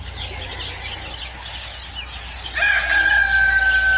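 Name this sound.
rooster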